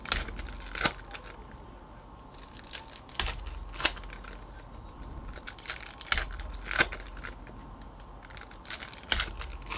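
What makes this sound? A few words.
card pack wrapper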